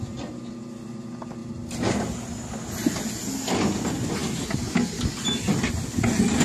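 Air-over-hydraulic cow hoof-trimming chute being worked: a steady low hum, then from about two seconds in a sudden rush of air hiss with clanks and rattles of the metal chute frame.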